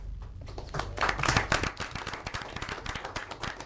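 A small group of people applauding with their hands, starting about a second in and loudest soon after, with a laugh as the clapping begins.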